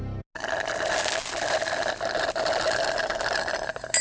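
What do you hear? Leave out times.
A few steady low tones break off.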